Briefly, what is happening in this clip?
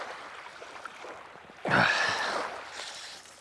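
Small waves washing in at the water's edge, with wind noise on the microphone.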